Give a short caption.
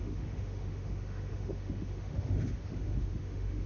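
Car interior road noise while driving: a steady low rumble of engine and tyres.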